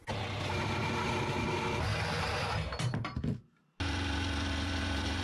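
Horizontal metal-cutting bandsaw running, slicing through scrap aluminium with a steady motor hum. The sound cuts out briefly just before three and a half seconds in, then carries on.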